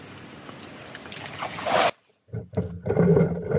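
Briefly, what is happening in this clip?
Wood fire in a metal fire pit crackling.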